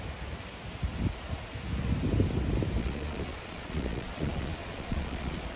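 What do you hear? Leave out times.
Wind gusting through the treetops and buffeting the microphone.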